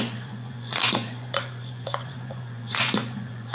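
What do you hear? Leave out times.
Plastic clicks and scrapes from an Essence clear mascara as its wand is worked in and out of the tube's neck.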